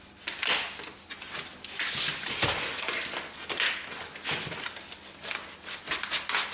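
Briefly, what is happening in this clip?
Cardboard packaging being opened and handled: irregular scraping, sliding and rustling of box and paper, broken by a few thuds on the wooden tabletop.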